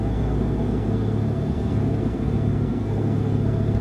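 Big-turbo Volvo 850R's five-cylinder engine idling steadily with a low, even rumble.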